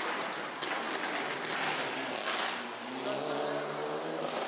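Racing car engine revving and accelerating over the crowd's chatter, climbing in pitch about three seconds in.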